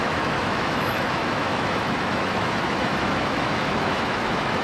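Steady vehicle noise: an even hiss and low rumble with no distinct events, from a car moving slowly or from traffic.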